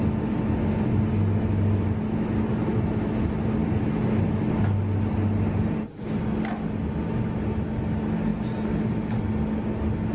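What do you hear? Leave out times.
A steady mechanical hum, held at one pitch, with a few faint knocks.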